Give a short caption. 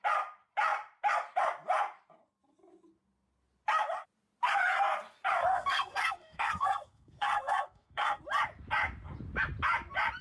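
Reactive Border Terrier barking nonstop from a crate in a van, a sign of high arousal.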